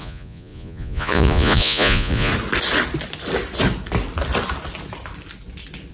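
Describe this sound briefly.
Thick green slime being stretched, pressed and poked by hand: sticky squishing with many small clicks and pops in irregular bursts, separated by short quieter pauses.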